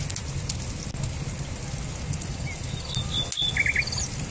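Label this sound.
crickets, fire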